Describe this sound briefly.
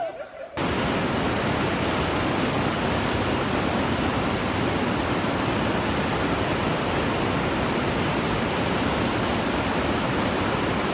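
A mountain stream in flash flood, muddy water rushing over rocks in full spate.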